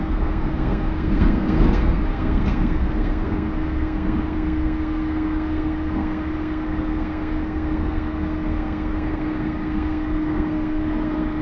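Running noise inside a JR East E231 series motor car with a Hitachi IGBT inverter, cruising between stations: a steady rumble of wheels on rail, a steady motor whine, and a few sharp clicks about one and a half seconds in.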